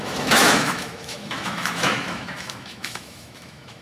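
An old tilt-up garage door being pulled open by hand, with a loud noisy burst about half a second in and another near two seconds in, then dying away as the door swings up.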